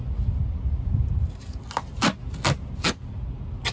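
Five short, sharp clicks in the second half, from fingers picking at the end of a roll of duct tape to lift it free, over a low rumbling noise in the first second and a half.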